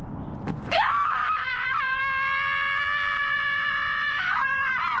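A woman screaming: one long, high scream that starts about a second in and is held for over four seconds, wavering and dipping slightly in pitch near the end.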